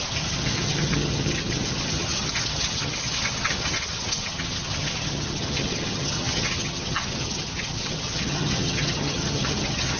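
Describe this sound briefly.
Steady rain falling on wet pavement, with three low rumbles of thunder.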